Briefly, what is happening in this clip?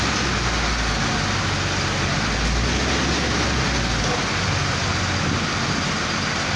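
Heavy diesel engines running steadily: a Hyundai HL770-7 wheel loader and farm tractors.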